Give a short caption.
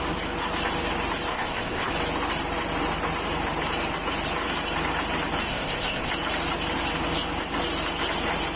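Tractor's diesel engine running steadily with a rapid clatter, powering a tractor-mounted borewell drilling rig as its rod bores into wet ground.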